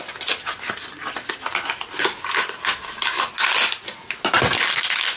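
Small clicks and rustles of a cardboard mystery-pin box being handled and opened, then a denser crinkling of the blind bag inside during the last second or so.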